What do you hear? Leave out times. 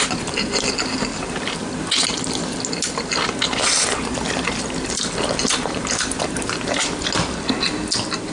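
Instant noodles being slurped off chopsticks.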